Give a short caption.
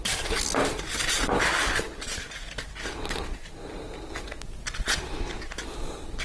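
Pieces of Styrodur extruded polystyrene foam being handled and pressed together by hand: scratchy rubbing of foam on foam with light knocks and ticks.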